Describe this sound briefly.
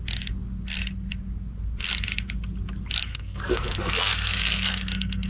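Baitcasting reel during a fight with a big carp on light line: the drag ticks and buzzes in short spells as the fish pulls line, and the reel clicks as it is cranked in between.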